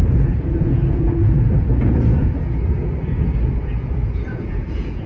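Steady rumble of a Kinki Sharyo–Kawasaki electric multiple-unit train running on the track, heard from inside the carriage, with a brief faint hum about half a second in.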